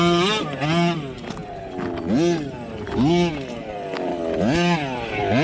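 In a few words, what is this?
RC truck engine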